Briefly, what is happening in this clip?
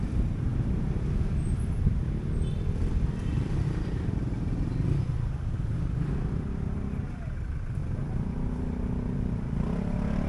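Motor traffic on a busy city street: motorcycles and cars running past under a steady rumble.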